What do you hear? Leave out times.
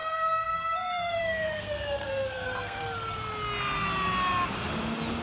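Emergency-vehicle sirens from a passing fire engine and other parade vehicles.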